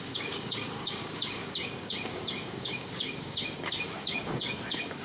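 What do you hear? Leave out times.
Insects calling.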